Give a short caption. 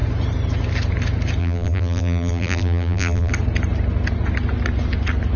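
Young kitten suckling milk from a feeding bottle.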